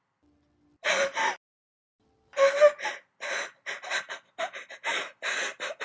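A woman crying without words: breathy sobs, a few spaced ones at first, then a quick run of short sobs, about four a second, through the second half.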